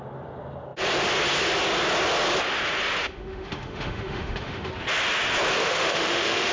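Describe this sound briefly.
Steam locomotive blowing off steam, a loud steady hiss heard in three long spells. Between them is quieter low train rumble.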